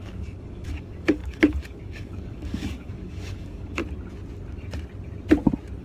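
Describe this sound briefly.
Hands pressing raw pork chops into breadcrumbs in a plastic tub: soft crumbly rustling broken by scattered sharp taps and knocks against the container.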